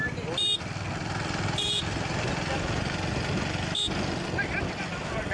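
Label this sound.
motorcycle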